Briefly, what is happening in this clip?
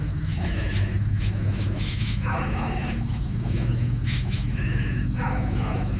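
Steady chorus of insects, a continuous high-pitched chirring that holds unchanged throughout.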